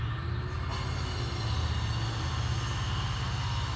Arbeitsgeräusche im Ort. In der Senke auf einem Bauernhof wird mit einem Traktor Heu in die Scheune eingebracht. Auf einem Hügel wird parallel Holz geschnitten.
Work sounds in the village. In a valley at a farmhouse a tractor transports hay into the stable. On a hill a man saws wood.